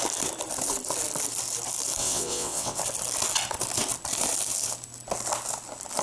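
Plastic shrink-wrap on a trading-card box crinkling and crackling as hands turn the box and work the wrap off, in irregular bursts with many sharp snaps.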